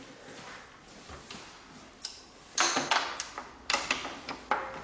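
Metal telescope parts clicking and rattling as a fitting on the secondary cage is handled and tightened by hand. A quick series of sharp clicks starts about two and a half seconds in.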